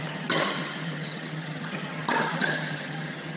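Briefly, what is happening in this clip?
A pickleball rally.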